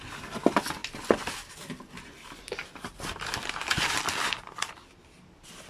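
Clear plastic bag around a reel of tape crinkling as it and a cardboard tape box are handled, with a few light knocks. The crinkling is loudest about two and a half to four and a half seconds in, then dies down.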